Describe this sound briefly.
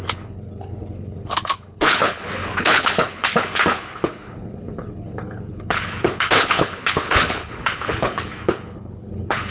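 Assault rifle fire from MA-1 Mk2 and Wa-81 rifles.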